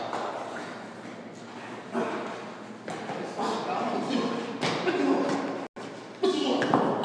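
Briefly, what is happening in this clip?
Two people fighting, heard as scuffling and several sudden thuds, with indistinct voices of onlookers echoing in a large hall.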